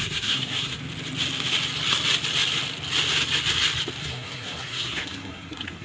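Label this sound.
plastic bag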